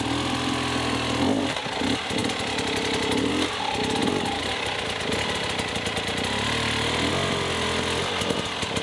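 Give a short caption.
Dirt bike engine revved in repeated bursts, its pitch rising and falling as the rider works the stalled bike up a steep slope.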